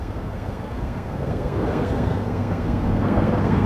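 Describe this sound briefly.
A 4x4 vehicle's engine running with a steady low hum, with tyre noise on a sandy track.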